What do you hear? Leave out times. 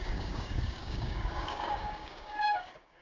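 Wind buffeting the microphone and tyres rumbling over a dirt trail as a mountain bike rides along at speed, in uneven low gusts.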